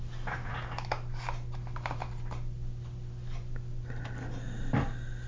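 Small paintbrush dabbing and stroking gouache onto sketchbook paper: soft, irregular taps and scratches over a steady low hum, with one sharper click about five seconds in.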